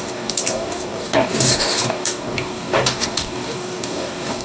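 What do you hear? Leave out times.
Scattered light metallic clicks and clinks of blue aluminium robot-kit beams and M4 screws being handled, and a screw being turned in with a small hand screwdriver.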